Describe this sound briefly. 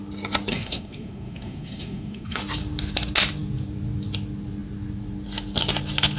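Small parts of a rusty toy model car being worked apart with a screwdriver and by hand: scattered clicks and scrapes of metal and plastic.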